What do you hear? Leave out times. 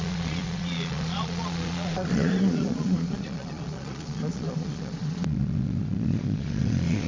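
Turbocharged race car engine idling steadily.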